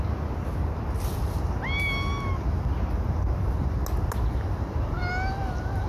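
Long-haired tabby cat meowing twice: a short meow that rises and then holds, and about three seconds later a longer, wavering one. Two sharp clicks come between the meows.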